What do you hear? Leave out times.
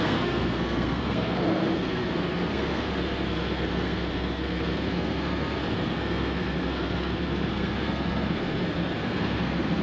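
Heavy truck's diesel engine running steadily.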